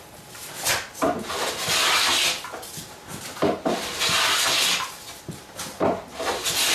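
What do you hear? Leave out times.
A hand plane being pushed along the edge of a wooden cladding board, in about six long hissing strokes, each starting with a knock as the plane is set down.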